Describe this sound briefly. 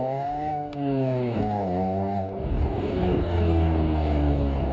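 Porsche Boxster S 3.2-litre flat-six breathing through a Milltek cat-back exhaust and Cayman manifolds, heard close at the tailpipes.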